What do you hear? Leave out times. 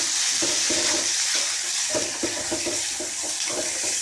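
Onions, curry leaves, green chillies and ginger-garlic paste sizzling in hot oil in a stainless steel kadai, with a steel ladle repeatedly scraping and knocking against the pan as they are stirred. The paste is being fried until its raw smell is gone.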